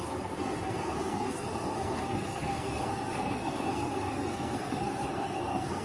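Steady, loud rushing noise of a high-pressure gas wok burner on a stir-fry stall, running without a break.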